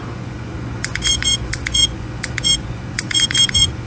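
ISDT BC-8S battery checker's buzzer giving short, high-pitched beeps, about a dozen in irregular quick succession, some in quick pairs. These are key-press beeps as its buttons are pressed to step through the battery-type settings.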